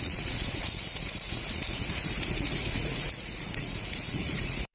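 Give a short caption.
Pumpkin-flower fritters sizzling as they shallow-fry in oil in a steel wok, a steady hiss.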